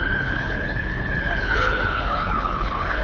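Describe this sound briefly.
An emergency vehicle's siren wailing.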